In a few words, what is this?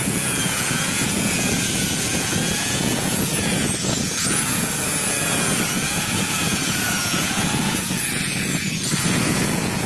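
circular saw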